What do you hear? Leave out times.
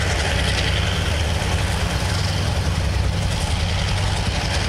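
Freight train passing: wagons rolling over the rails, with the low, steady running of a heavy diesel engine underneath.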